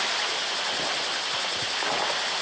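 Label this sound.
water splashing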